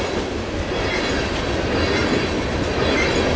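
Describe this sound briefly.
Loaded coal cars of a freight train rolling past: a steady rumble of steel wheels on the rails, with repeated clicks as the wheels cross rail joints.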